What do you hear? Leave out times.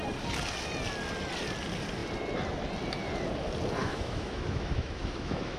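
Wind buffeting the microphone of a camera on a mountain bike, over the rumble and rattle of the bike rolling down a muddy forest trail.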